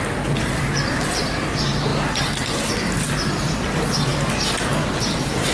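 Close-miked eating sounds: chewing a mouthful of rice and mutton curry, and fingers mixing rice and curry on a steel plate, with soft clicks and a brief louder smack near the end. Birds chirp faintly in the background.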